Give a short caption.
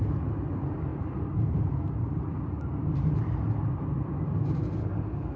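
Funicular car running downhill on its rails: a steady low rumble with scattered faint clicks.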